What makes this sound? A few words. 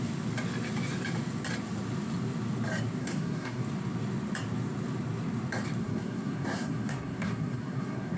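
wok stir-frying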